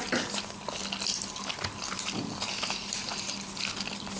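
Close-up chewing and wet mouth sounds of people eating sushi rolls, with small scattered clicks, over a faint steady hum.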